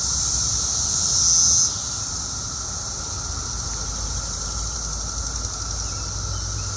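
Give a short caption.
Dense, steady chorus of many periodical cicadas, with a high buzzing band over a lower hum.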